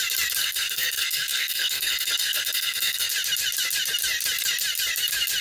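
Battery-powered toy train engine running, its motor and gears making a rapid, even clicking of several clicks a second.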